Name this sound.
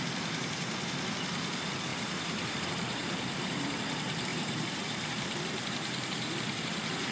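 traffic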